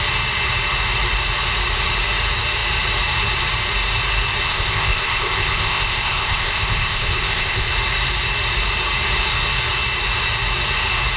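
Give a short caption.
English Electric Lightning's Rolls-Royce Avon turbojet running steadily on the ground, a constant high whine over a low rumble that holds at one pitch throughout.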